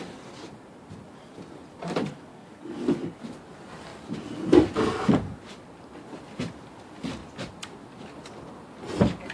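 Wooden knocks, bumps and scraping as a heavy pallet-board wall panel is lifted off the shed's wooden deck and tilted upright. The loudest knocks come about four and a half seconds in and again near the end.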